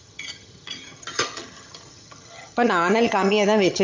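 Cashews deep-frying in hot oil in a steel pan, a faint sizzle with a few scrapes and taps of a metal slotted spoon stirring them. Near the end a woman begins speaking loudly over it.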